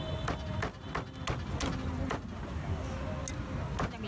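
A heavy meat cleaver chopping roast duck on a thick round wooden chopping block. About eight sharp chops come in quick, uneven succession, with a pause of over a second in the middle before two more.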